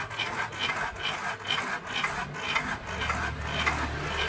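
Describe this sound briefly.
Drill-powered mini bike pump working through a crank.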